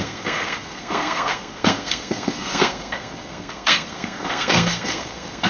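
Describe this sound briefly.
Scattered knocks and clicks, about half a dozen, from someone moving about in a small room.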